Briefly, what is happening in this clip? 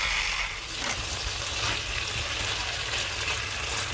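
Beef and potato curry sizzling steadily in a nonstick wok while it is stirred with a silicone spatula.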